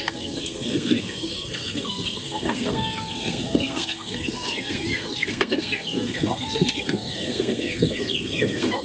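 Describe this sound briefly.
Chickens clucking and chirping in a quick, continual string of short falling calls, over close rustling and crunching.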